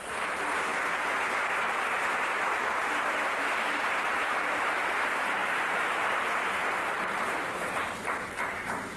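Audience applauding, a dense steady clapping that thins to a few scattered claps near the end.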